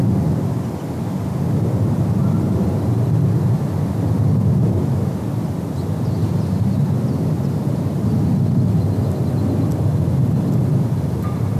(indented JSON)
{
  "title": "Whiteknights Lake, University of Reading, Reading, UK - Ducks, Swan, Geese and Aeroplane",
  "date": "2017-04-12 16:37:00",
  "description": "There is an awful lot going on with the waterfowl of the lake this spring; in this recording you can hear ducks quacking and a very territorial swan grunting and hissing (he is waiting for the eggs of himself and his mate to hatch). Keen little gangs of male ducks can also be heard, their quacks are a bit raspier than the female's... and the huffing, gaspy noise is an Egyptian goose who is guarding two goslings and his female mate. Canada geese can be heard honking in the background. There are aeroplanes above, it is very rare to get any recordings in Reading without them, and a little wind because it was quite a windy day... but I'm hopeful you'll enjoy this sonic glimpse of the lake and its residents, who are all very busy making or waiting for babies. There is also a pheasant that honks part way through the recording, and you can hear the tiny little cheep-cheeps of the goslings, and the snipping sound of their parents' chewing the grass by the lake.",
  "latitude": "51.44",
  "longitude": "-0.94",
  "altitude": "61",
  "timezone": "Europe/London"
}